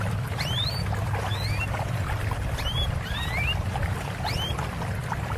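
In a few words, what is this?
songbird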